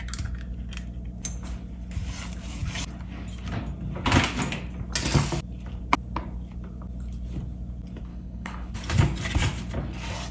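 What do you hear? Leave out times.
Hands at work over a stone-coated frying pan: scattered clinks and taps of utensils against the pan.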